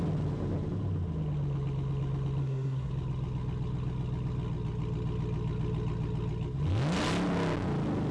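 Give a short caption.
2006 GMC Sierra 1500's Vortec V8 running with its muffler cut off, the exhaust leaving an open pipe: it fires up with a flare that settles into a steady idle.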